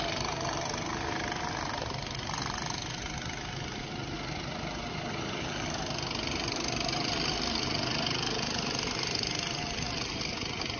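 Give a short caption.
Small go-kart engines running steadily as karts lap the track.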